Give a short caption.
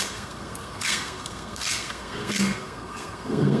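Kitchen knife chopping fresh coriander on a cutting board.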